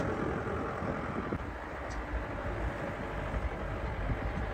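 Road noise inside a car driving over a rough, stony dirt track: steady engine and tyre noise with irregular low knocks from the uneven surface.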